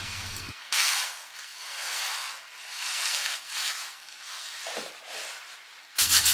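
Soft swishing of descaling liquid being sloshed in a plastic tub around a soaking heat exchanger barrel, swelling and fading about once a second.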